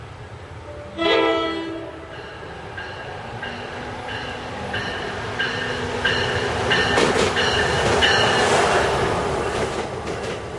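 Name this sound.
passenger train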